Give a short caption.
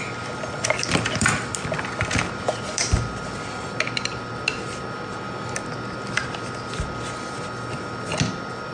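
Screwdriver and hands dismantling an Icom IC-400Pro UHF CB radio: irregular clicks, taps and light knocks as screws are undone and case parts are lifted and handled.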